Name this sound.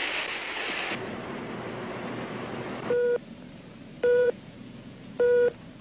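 radar beep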